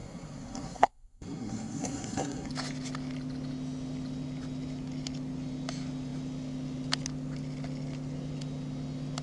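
Steady low electrical hum on the recording, with a few faint clicks. About a second and a half in a sharp click cuts the sound out briefly, and the hum comes back with a second, higher tone added.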